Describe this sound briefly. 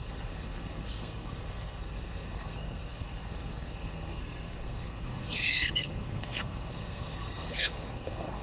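Steady insect chirping, crickets.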